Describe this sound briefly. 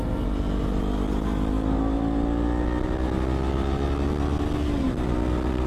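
Kawasaki Z400 parallel-twin engine running under way, its pitch climbing slowly as the bike accelerates.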